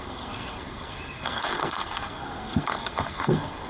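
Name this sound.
tools rummaging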